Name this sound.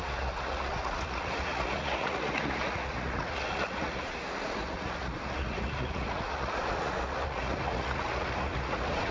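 wind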